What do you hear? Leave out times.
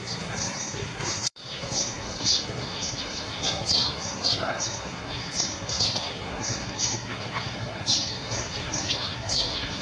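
Small birds chirping: many short, high chirps repeated over and over above a steady low hum and background noise.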